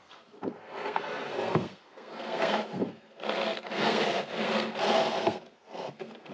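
Large wooden floor panels being shoved and slid into place on snow, scraping and rubbing against each other in about four long drags.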